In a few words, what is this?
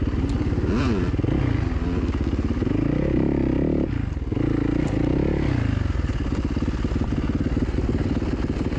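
motorcycle engine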